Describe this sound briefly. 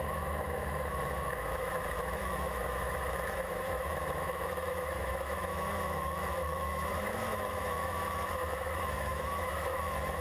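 Quadcopter's electric motors and propellers heard close up from a camera mounted on its frame: a loud, steady buzz whose pitch wavers up and down as the throttle changes in flight.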